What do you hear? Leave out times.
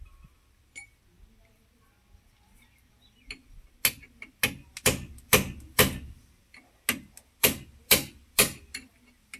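Hammer striking steel.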